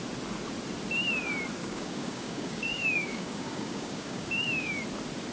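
Pointing-dog beeper collar sounding its point signal: three faint, identical whistle-like tones, each rising briefly and then falling, repeating evenly about every 1.7 seconds. The steady repeat means the English setter is standing still on point.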